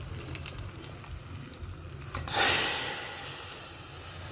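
Hot coconut-oil tempering of mustard seeds and dal crackling faintly in a small iron pan. About two and a half seconds in, a sudden loud sizzling hiss as the tempering is poured into the cooked greens and dal, fading over the next two seconds.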